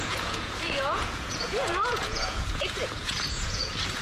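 Indistinct voices, with a couple of rising and falling calls about one and two seconds in, over street background noise and light footsteps on pavement.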